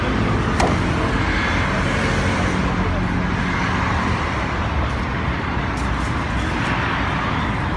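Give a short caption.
Steady road traffic noise with indistinct voices mixed in.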